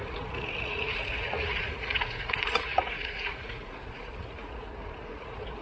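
Gravel bike tyres rolling over a gravel road, with a steady low rumble from wind on the microphone. Between about a half and three and a half seconds in there is a stretch of crackling clicks.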